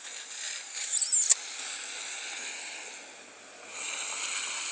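Steady hiss of street noise on a wet, slushy road, growing louder near the end as a vehicle moves along it. A brief high wavering squeak and a sharp click come a little over a second in.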